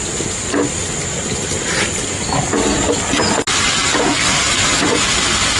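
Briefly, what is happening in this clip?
Soft crackles and taps of dry, charred banana leaf as baked fish is pulled apart by hand.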